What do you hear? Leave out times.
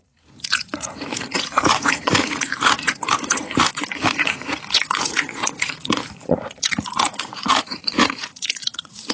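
Close-miked eating: chewing and crunching mouthfuls of cold spicy raw-fish soup and braised pig's trotter, a dense run of irregular crunches and wet mouth clicks.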